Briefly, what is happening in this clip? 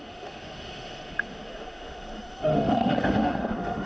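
Scuba diver breathing through a regulator underwater: short hissing inhalations alternate with longer, louder rushes of gurgling exhaled bubbles, several breaths in all.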